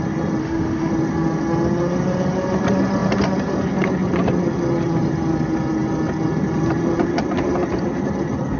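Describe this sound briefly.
Engine of a ride-on 7½-inch gauge locomotive running as it pulls a loaded flatcar along the track, its pitch rising and falling with speed, with a few sharp clicks along the way.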